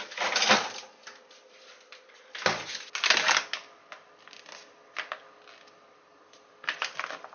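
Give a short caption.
Kitchen handling sounds: dishes and utensils clinking and knocking as they are picked up and set down on the counter.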